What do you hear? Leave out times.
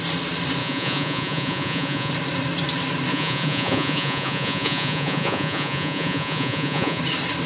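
Masala paste sizzling in oil and butter in a steel kadai as a steel spoon stirs it, with scattered scrapes and clicks of the spoon against the pan.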